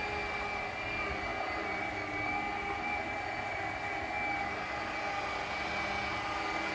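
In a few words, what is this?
electric motor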